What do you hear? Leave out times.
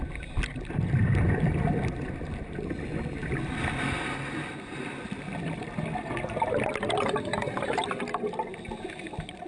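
Scuba diver breathing through a regulator underwater.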